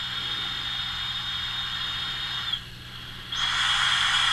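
Argon backing gas hissing out of the small holes of an aluminium weld purge box, with a steady high whistle over the hiss. About three seconds in the flow briefly drops away, then comes back louder as the gas is turned up high.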